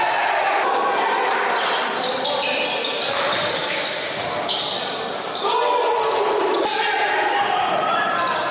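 Live sound of a basketball game in a gym: the ball bouncing on the hardwood, with indistinct shouts from players and spectators echoing in the hall.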